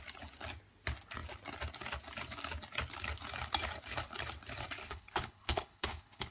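Wire whisk beating eggs and sugar in a ceramic bowl, its wires clicking and tapping irregularly against the bowl, with a brief pause about a second in.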